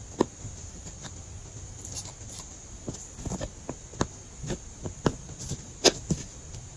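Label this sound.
slime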